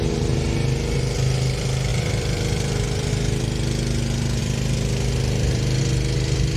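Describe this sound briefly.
A motor or engine running steadily: a low, even hum whose pitch holds level.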